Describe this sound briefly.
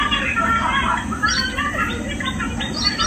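Small birds chirping and twittering busily, many short overlapping calls, over faint low background noise.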